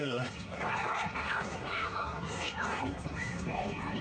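Children's voices talking and calling out, high-pitched and overlapping at times, as kids play at the edge of a pool.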